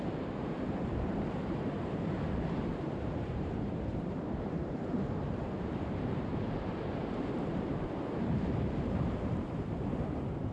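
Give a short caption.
Whitewater rapids rushing around an inflatable kayak: a loud, steady wash of moving water, with some wind buffeting the microphone.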